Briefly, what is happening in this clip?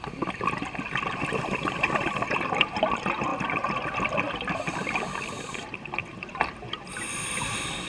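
Scuba regulator breathing underwater.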